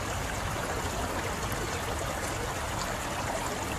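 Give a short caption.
Spring water flowing.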